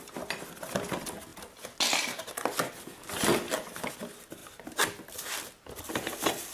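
Cardboard box being opened by hand: irregular scrapes, knocks and rustles as the flaps are pulled open and the plastic-wrapped contents are handled.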